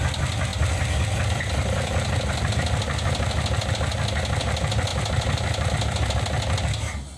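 Buick 455 Stage-1 V8 running with its valve cover off, with a fast, even knock from inside the engine; the engine shuts off about six and a half seconds in. The owner says a replaced rocker arm retainer has not cured the noise, and a helper suspects a failing front cam bearing.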